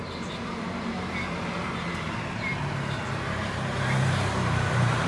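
Low rumble of road traffic, like a vehicle engine running nearby, growing louder in the second half.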